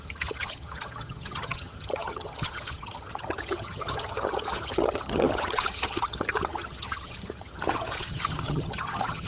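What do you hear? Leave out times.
Legs wading through shin-deep water on a sand flat.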